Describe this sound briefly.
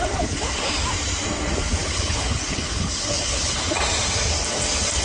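Steady outdoor city background: a low rumble and even hiss, with a faint steady hum and faint, brief distant voices.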